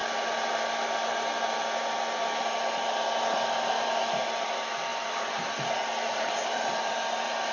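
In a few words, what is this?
hair dryer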